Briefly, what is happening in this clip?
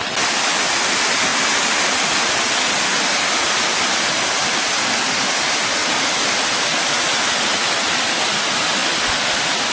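Steady rush of falling and running water from a small waterfall on a river bluff.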